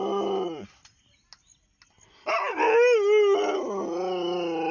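Chippiparai hound howling in long, wavering cries. One howl falls away about half a second in, and a second one starts about halfway through. The tied-up male is protesting and demanding to be let loose while the female is taken out.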